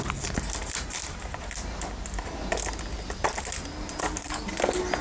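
Fingernails picking and scratching at the clear plastic shrink-wrap on a perfume box, giving scattered small crackles and clicks, then the thin plastic crinkling as it is peeled off near the end.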